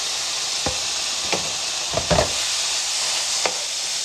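Chicken pieces sizzling steadily as they fry in a skillet, with a few sharp knocks of a spatula against the pan while they are stirred; the loudest clatter comes about two seconds in.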